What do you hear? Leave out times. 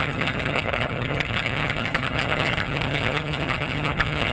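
Subaru WRX rally car driven hard on a gravel forest stage, heard from inside the cabin: the engine running at high revs under a constant clatter of stones and rattles against the underbody and bodywork.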